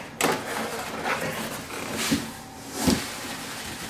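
Cardboard box and packing insert rustling and scraping as a serger is worked out of its box and lifted free, with a few dull knocks of the machine against the packaging.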